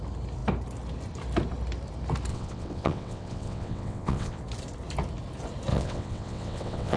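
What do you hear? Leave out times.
Water from a water-fed pole rinsing a fascia board as the brush scrubs, water falling and splashing. It is a steady hiss with many irregular small ticks and splashes.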